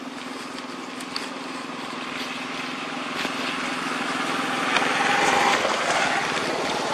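A motor vehicle's engine passing by: a steady low hum with a rushing engine noise that grows louder to a peak about four and a half to five and a half seconds in, then eases off.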